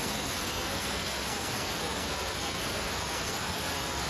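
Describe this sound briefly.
Steady rush of water pumped up the sloping sheet wave of an indoor surf machine, a constant even roar of spray.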